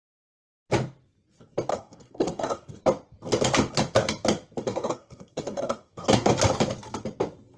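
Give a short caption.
Hard plastic sport-stacking cups clattering in quick runs of clicks and clacks as they are stacked up and down at speed.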